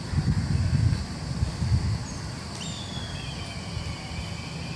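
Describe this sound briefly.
Steady distant street traffic.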